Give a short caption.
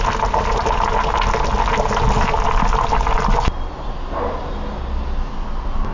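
Kimchi stew bubbling at a full boil in a pot, a dense crackle of small pops and bursting bubbles.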